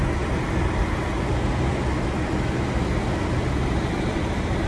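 Steady low rumble of a car's engine and tyres heard from inside the cabin while driving slowly along a snow-covered dirt road.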